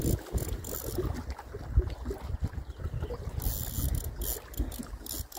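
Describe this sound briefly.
Spinning reel being cranked with a ratcheting gear sound while reeling in a hooked carp. Low wind rumble on the microphone underneath.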